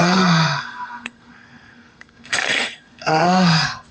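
A woman's wordless drawn-out groans, two of them, each rising then falling in pitch, with a short sharp rasp between them.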